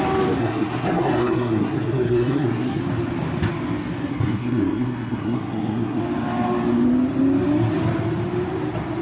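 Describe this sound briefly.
Racing engines of Formula 1 cars running around the circuit, heard as a continuous drone whose pitch rises and falls as the cars accelerate, brake and pass, with voices in the background.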